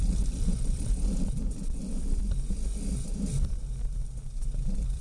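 Dirt bike engine running at low revs on a slow downhill over rough, rocky ground, with an uneven low rumble.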